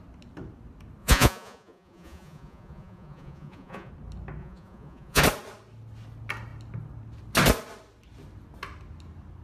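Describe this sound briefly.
Pneumatic stapler firing staples into a plywood cabinet back panel.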